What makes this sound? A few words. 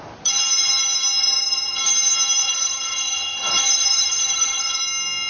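altar bell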